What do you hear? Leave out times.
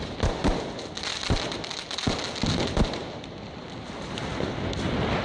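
Fireworks going off.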